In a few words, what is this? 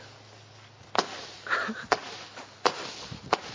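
firework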